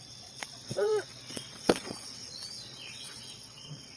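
Steady high drone of crickets and other insects, with a few faint bird chirps. A brief pitched sound comes about a second in, and a single sharp click just before the two-second mark.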